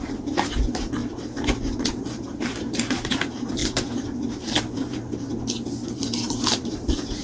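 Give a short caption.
A fork clicking and scraping in a clear plastic salad container, with close chewing of crisp Caesar salad: many short, irregular clicks and crunches over a low steady hum.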